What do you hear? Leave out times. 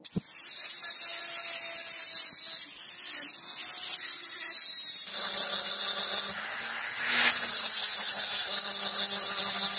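Angle grinder with an abrasive disc grinding the edge of a spring-steel knife blank.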